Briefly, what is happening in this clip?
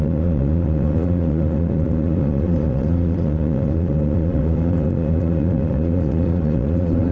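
Steady jet cabin noise of an Airbus A319 in flight, heard from a seat over the wing: a deep, even rumble of engines and airflow with a steady mid-pitched hum running through it.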